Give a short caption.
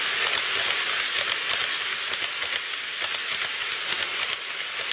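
N-gauge model trains running on the layout's track: a steady rolling hiss with rapid fine clicks from the wheels and rail joints.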